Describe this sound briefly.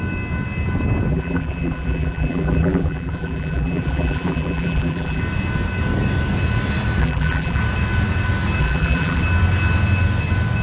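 Iowa Interstate SD38-2 diesel locomotive approaching with a freight train: a steady low engine rumble, with its horn sounding as a chord of steady tones.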